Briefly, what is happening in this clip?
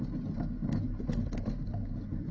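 Bicycle rolling over a rough dirt and gravel track, heard through a handlebar-mounted camera: a steady low rumble from the tyres and frame with scattered clicks and rattles.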